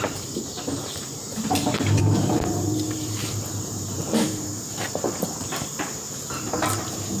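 Wooden honeycomb frames knocking and clicking as they are handled and set into a metal honey extractor, in scattered knocks with a quick cluster near the end. A steady high-pitched insect drone runs underneath.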